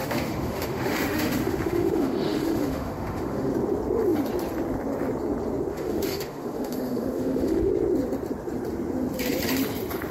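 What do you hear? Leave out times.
Domestic pigeons cooing steadily, a continuous low warbling.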